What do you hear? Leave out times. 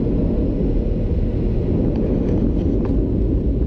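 Boeing 737-800's CFM56 engines and airframe heard from inside the cabin: a steady low rumble while the jet rolls along the runway.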